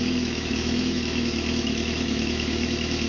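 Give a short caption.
Suzuki GSX-R 1000 inline-four motorcycle engine running through a CS Project aftermarket exhaust: it idles steadily.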